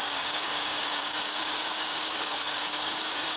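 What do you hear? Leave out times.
AirLift venturi vacuum filler hissing steadily as compressed air blows through it, drawing a vacuum on the cooling system.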